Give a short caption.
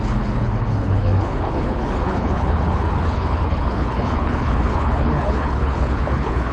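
Steady street ambience: a continuous low rumble of road traffic with indistinct voices mixed in.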